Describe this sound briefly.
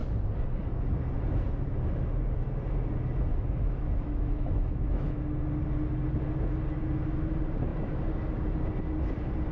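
Bus engine running and road noise heard from inside the moving bus, with the engine's tone shifting up and down as it changes speed.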